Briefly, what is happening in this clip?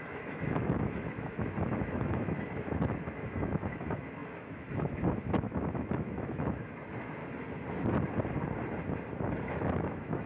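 Wind buffeting the microphone at the open window of a moving passenger train, over the steady running noise of the coaches on the track. The loudness rises and falls unevenly, with a few short dips.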